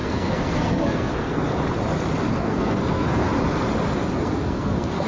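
Ocean surf washing around a kayak near rocks, with wind buffeting the microphone: a steady, rushing noise.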